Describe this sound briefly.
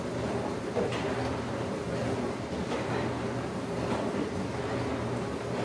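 Steady hum and whoosh of an electric fan running in the room, with a few faint soft taps.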